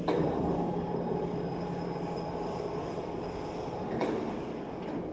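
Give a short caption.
Factory assembly noise: a steady rushing din with a low hum, broken by several sharp metal knocks as reaper parts are worked on.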